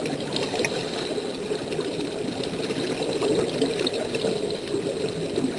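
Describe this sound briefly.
Steady bubbling and rushing of air and water, as heard underwater around a diving helmet that is venting its air supply.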